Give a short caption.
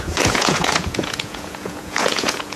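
Thin plastic carrier bag crinkling as items are pulled out of it and handled, in two bouts of irregular rustling.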